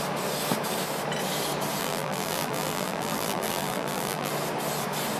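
Aerosol spray-paint can spraying in a steady hiss, with short breaks in the hiss about twice a second.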